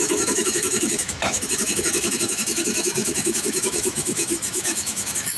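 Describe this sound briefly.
Graphite pencil shading on paper: rapid back-and-forth scratching strokes.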